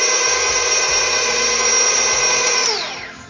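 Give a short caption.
KitchenAid Professional 5 Plus stand mixer running with its flat beater turning through thick brownie batter, its motor holding a steady whine.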